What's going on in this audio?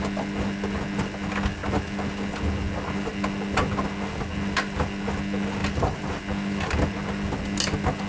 Sound effects > Other mechanisms, engines, machines
Washing machine, close perpective, with a coin inside.